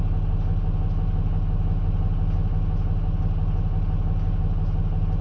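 Dodge Ram 3500's 6.7-litre Cummins turbo-diesel idling steadily, heard from inside the cab, with a freshly replaced crankshaft position sensor.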